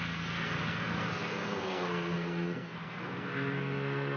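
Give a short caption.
Several sports cars driving past at speed one after another, their engine notes rising and falling in pitch, over tyre and road noise.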